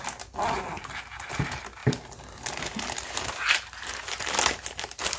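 Clear plastic bag crinkling in irregular crackles as it is handled by hand.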